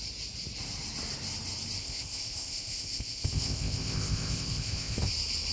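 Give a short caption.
Cicadas buzzing in a loud, high, finely pulsing drone that never lets up, with a low rumble underneath at times.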